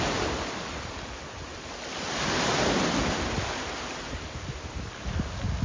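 Small sea waves washing over shallow water, swelling twice, just after the start and again around two and a half seconds in. Low gusts of wind buffet the microphone, most around five and a half seconds in.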